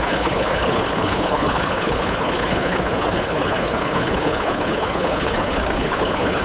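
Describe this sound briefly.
Heavy diesel engines of a mini crawler bulldozer and a stuck dump truck running steadily.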